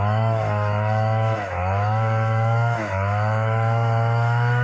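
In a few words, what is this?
chainsaw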